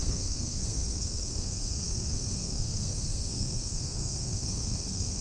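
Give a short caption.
Steady high-pitched drone of a cicada chorus over a low rumble, broken by a few sharp clicks.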